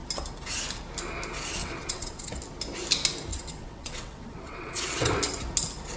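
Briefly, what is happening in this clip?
Metal vegetable peeler scraping skin off a raw potato in short strokes at an irregular pace.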